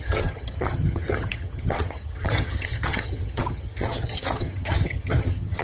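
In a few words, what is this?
footsteps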